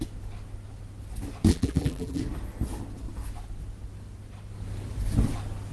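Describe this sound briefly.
Thin laser-cut wooden sheets being lifted and handled: light clacking of the sheets against each other.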